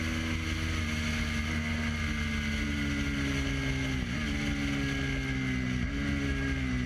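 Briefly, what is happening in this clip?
Triumph Daytona 675's three-cylinder engine pulling hard at track speed, with a steady rush of wind and road noise on the fork-mounted microphone.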